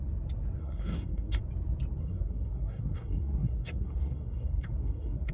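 Someone eating soft-serve ice cream from a waffle cone: a dozen or so short wet mouth clicks and lip smacks, scattered unevenly, over the car's steady low rumble.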